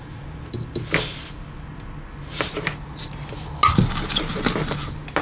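Small clicks and scratchy rubbing of a soldering iron tip and a thin wire worked against a drone flight controller's solder pad, with a louder cluster of scrapes about three and a half seconds in. The iron is not melting the solder properly: something is wrong with the soldering iron.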